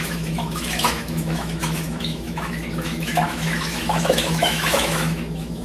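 A cheesecloth being rinsed and squeezed by hand in water in a stainless steel bowl: irregular sloshing and dripping with small knocks against the bowl.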